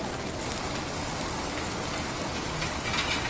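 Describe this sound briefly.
Food sizzling steadily on a teppanyaki iron griddle.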